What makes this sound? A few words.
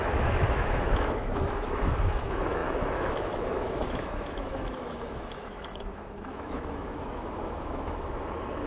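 electric scooter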